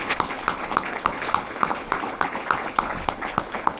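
One person clapping close to a podium microphone, steady at about three and a half claps a second, over the general applause of an audience.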